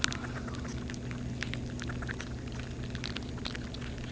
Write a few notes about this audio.
This recording was taken at the entrance of an ant nest. There's no further edition of any kind. Zoom H2n with primo EM 172, For better audio quality and other recordings you can follow this link: José Manuel Páez M.